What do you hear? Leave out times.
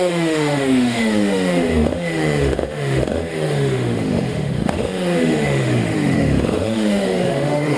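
Rotax two-stroke kart engine at racing speed, heard on board.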